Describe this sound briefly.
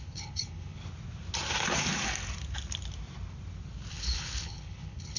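Coarse granular potting mix being scooped by hand from a foil tray and poured into a terracotta pot: short bursts of gritty crunching and rattling grains.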